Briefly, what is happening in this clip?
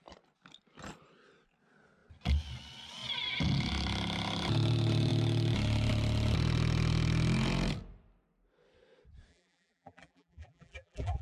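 Handling noise of hands-on work on plywood sheathing: scattered knocks, scrapes and rustles.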